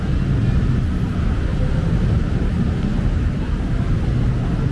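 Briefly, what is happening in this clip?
Steady low rumble of city road traffic, engines running continuously with no distinct single event.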